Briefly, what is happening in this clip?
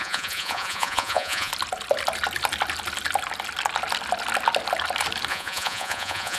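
Egg whites beaten briskly with a silicone-coated balloon whisk in a glass bowl, loosened until no lumps remain: a steady wet swishing and sloshing full of small clicks.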